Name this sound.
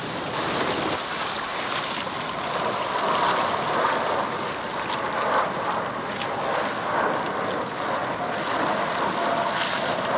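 jet aircraft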